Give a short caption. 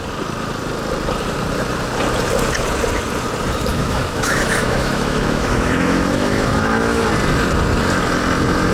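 Motorcycle engine running under way.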